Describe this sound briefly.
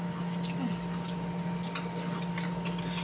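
Table-side eating sounds: occasional short clicks and taps of chopsticks and dishes, with soft chewing, over a steady low electrical hum.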